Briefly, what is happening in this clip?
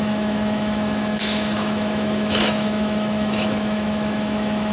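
Small Lego plastic pieces clicking as minifigure parts and tiny weapon accessories are handled and pressed together.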